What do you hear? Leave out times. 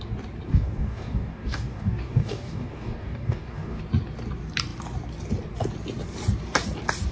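Close-up chewing and crunching of Fruity Pebbles-coated cereal popcorn, with small crisp crackles.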